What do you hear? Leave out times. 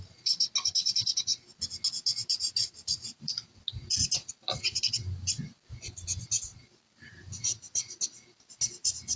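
Stampin' Blends alcohol marker scratching across white cardstock in quick, short coloring strokes.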